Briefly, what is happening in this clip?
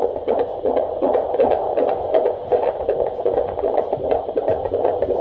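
Unborn baby's heartbeat picked up by a handheld fetal Doppler probe: a fast, even, whooshing pulse at about 144 beats a minute, a normal rate for a fetus.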